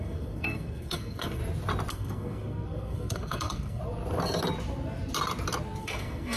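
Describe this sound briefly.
Ceramic bowls and plates clinking against each other as they are lifted off stacks and set back down.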